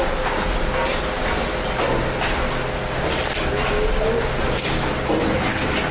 post office, kartaeuserwall, cologne
recorded june 4, 2008 - project: "hasenbrot - a private sound diary"